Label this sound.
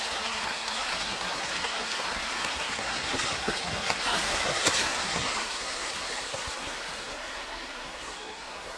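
stream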